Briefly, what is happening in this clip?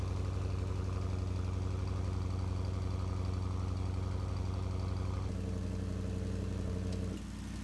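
A 2020 Audi S8's twin-turbo 4.0-litre V8, breathing through a freshly installed FI titanium catback exhaust, starts up with a brief loud flare and settles into a steady high idle.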